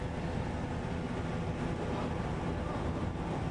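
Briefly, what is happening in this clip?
Interior running sound of a JR 413 series electric train, heard from inside motor car KuMoHa 413-5: steady rumble of the wheels on the rails, with a motor hum slowly rising in pitch as the train gathers speed. The air conditioning runs loudly underneath.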